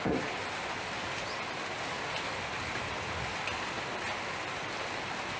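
A steady, even hiss of background noise, with one brief short sound about a third of a second in.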